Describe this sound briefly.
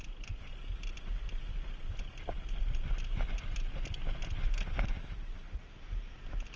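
Mountain bike rolling down a rocky, gravelly trail: tyres crunching over loose stones, with frequent irregular clicks and rattles from the bike and a steady low rumble underneath.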